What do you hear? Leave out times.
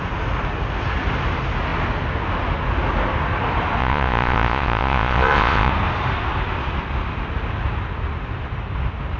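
Steady distant city traffic rumble.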